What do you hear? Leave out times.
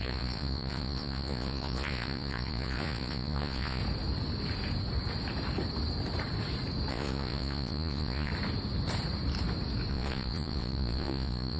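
Insects chirping steadily outdoors at night, a continuous high-pitched shrill that never lets up, with occasional footsteps and soft clicks.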